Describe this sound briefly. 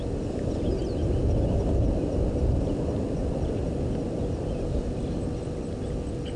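Outdoor ambience.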